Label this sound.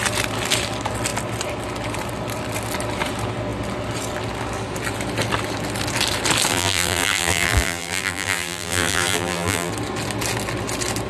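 shrink wrap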